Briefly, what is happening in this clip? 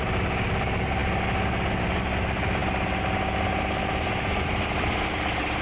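Wooden boat's engine running steadily while underway on a lake, with a steady hiss over its hum.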